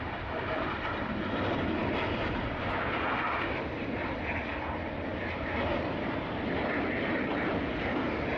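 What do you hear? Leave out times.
Jet noise from the US Navy Blue Angels' F/A-18 Hornets flying overhead.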